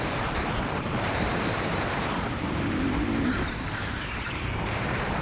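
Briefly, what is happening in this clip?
KTM 450 SX-F Factory Edition's single-cylinder four-stroke engine being ridden hard on a motocross lap, its note rising and falling with the throttle, which eases off briefly a couple of times.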